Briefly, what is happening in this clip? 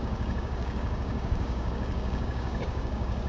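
Suzuki Address 125 scooter's single-cylinder four-stroke engine idling steadily while stopped.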